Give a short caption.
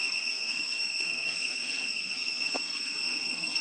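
Steady, unbroken high-pitched drone of an insect chorus.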